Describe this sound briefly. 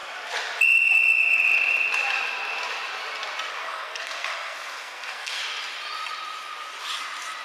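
Referee's whistle in an ice rink.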